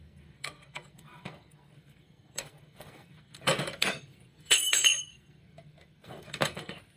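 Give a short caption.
Metal tools clinking and knocking as a wrench works the rusted front brake caliper bolts of a Honda Supra motorcycle, in irregular clicks and knocks.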